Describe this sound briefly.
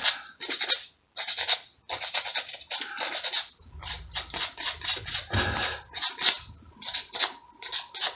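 Sandpaper rubbed by hand against a small homemade fishing float, flattening its edge.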